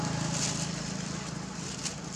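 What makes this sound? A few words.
vehicle engine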